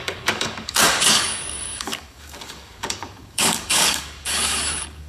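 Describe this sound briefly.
Clicks and clinks of bolts and parts being handled, with a few short runs of a Milwaukee M18 cordless driver starting the steering post bolts.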